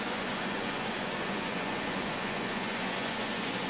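Steady background hiss and hum with no speech, with a faint click about three seconds in.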